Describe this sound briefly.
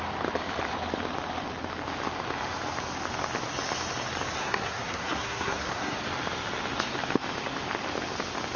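HOT3500 series diesel railcar running past.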